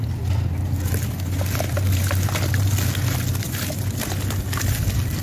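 Dry sand-cement chunks crushed and crumbled by hand, with the powder pouring and sifting into a plastic tub: a gritty crackle and a pouring hiss, over a steady low hum.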